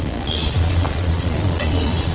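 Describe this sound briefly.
Metal spatulas tapping and scraping on a flat griddle (tawa) as noodles are stir-fried, with frequent sharp clinks over a steady frying sizzle and street traffic.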